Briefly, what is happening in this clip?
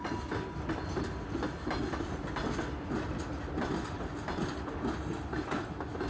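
A passenger train's double-deck coaches rolling past, their wheels clicking steadily over the rail joints.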